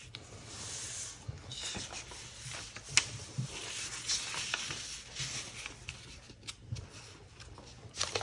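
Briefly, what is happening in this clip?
A sheet of paper being folded by hand on a tabletop.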